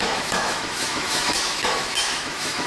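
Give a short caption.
Power hammer forging a red-hot block of forklift-tine steel.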